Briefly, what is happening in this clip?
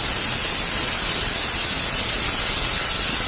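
Corded electric drill boring into ceramic wall tile, running at a steady high speed.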